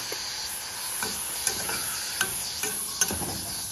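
Chopped maxixe sizzling in a pan of hot oil and a splash of water, a steady hiss. A utensil clicks against the pan a few times as the vegetables are stirred.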